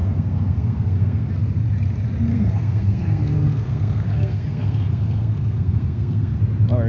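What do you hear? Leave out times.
Outdoor background of a steady low rumble.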